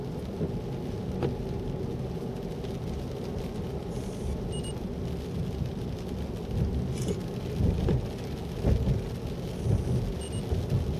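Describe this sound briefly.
Inside a car driving on a wet road in rain.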